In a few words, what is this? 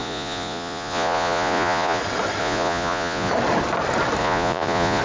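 bicycle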